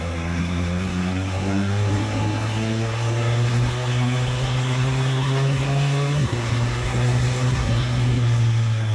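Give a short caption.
Triumph Street Triple's inline three-cylinder engine heard from the rider's seat, running at moderate revs.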